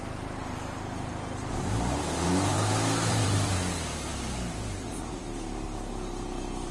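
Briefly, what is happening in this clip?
Subaru Impreza WRX STI's turbocharged EJ20 flat-four idling through its quad-tip exhaust.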